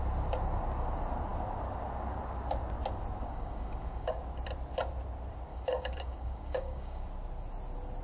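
Ratchet wrench being worked on a bolt on top of the engine: short metallic clicks at irregular intervals, several in quick succession around the middle, over a low steady hum.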